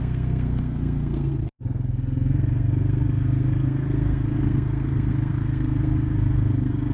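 Engine of a farm vehicle running at a steady speed while driving along a dirt track, with an abrupt brief dropout about one and a half seconds in.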